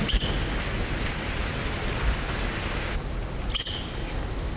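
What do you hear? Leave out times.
Rain falling.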